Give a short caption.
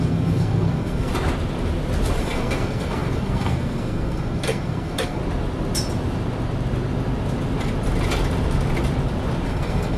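Diesel engine of a 2020 MAN Lion's City Ü (A20) city bus running steadily.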